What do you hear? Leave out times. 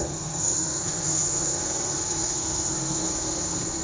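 Road traffic passing close by: motor scooters, minibuses and cars running in a steady din.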